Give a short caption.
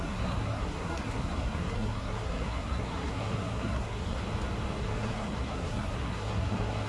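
Steady cockpit noise of a Bombardier Challenger 605 business jet in flight: a constant drone of airflow and its twin rear-mounted GE CF34 turbofans, with a steady low hum.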